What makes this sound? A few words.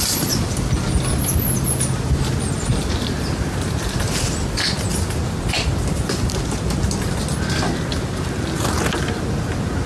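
bird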